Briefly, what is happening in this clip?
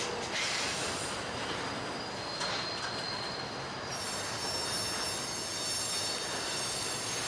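Double-stack intermodal train's steel wheels squealing against the rails as the well cars roll slowly through a curve, several steady high-pitched squeal tones over a continuous rumble.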